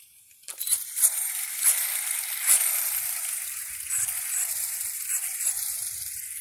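HSP RC drift car with a 3300kv brushless motor driving on rough asphalt: a hissing rush of its tyres and drivetrain starts abruptly about half a second in and rises and falls in several surges.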